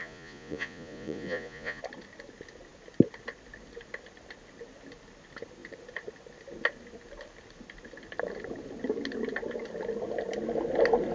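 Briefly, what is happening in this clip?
Underwater sound through a camera housing: scattered clicks and crackles.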